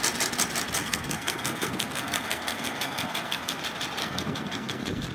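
Quad A1 quadruped robot walking on a paved path: a fast, even ticking, roughly nine a second, that fades as the robot moves away.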